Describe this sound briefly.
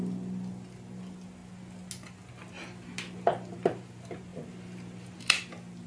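A series of separate sharp clicks and taps, about eight of them at uneven intervals.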